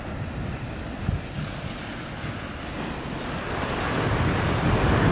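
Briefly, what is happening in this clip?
Sea waves washing onto the shore, with wind buffeting the microphone.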